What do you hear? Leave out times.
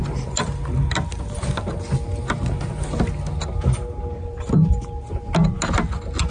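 Hand tools clinking and scraping on the rusty steel pivot pin of a backhoe bucket: pliers and a spanner working at the pin's retainer, with irregular sharp metallic clicks and knocks.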